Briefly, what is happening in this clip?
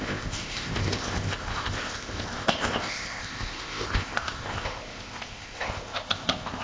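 Mountain bikes passing one after another on a dirt trail: freewheel hubs ticking, chains rattling and tyres running over loose soil.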